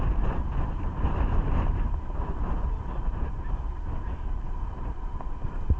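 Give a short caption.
Boeing 747-400's Rolls-Royce RB211 engines running at low power: a steady whine under a heavy low rumble, with wind buffeting the microphone.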